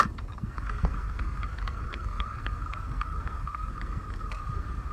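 Spinning reel being cranked steadily to retrieve a lure: a steady whirr with regular ticks about four a second. A sharp click comes about a quarter second in.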